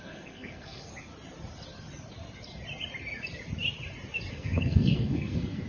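Small birds chirping over steady outdoor background noise; a low rumble grows louder near the end.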